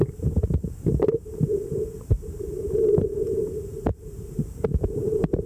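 Sound picked up by a submerged camera: a muffled, uneven low rumble of moving water with a steady hum, broken by irregular sharp clicks and knocks.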